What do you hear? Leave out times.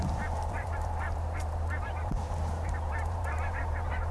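A flock of waterfowl calling in many quick, honking notes.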